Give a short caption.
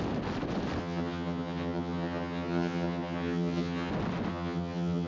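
Steady wind roar on the microphone of a first-generation Suzuki GSX1300R Hayabusa at motorway speed, with the motorcycle's engine drone underneath.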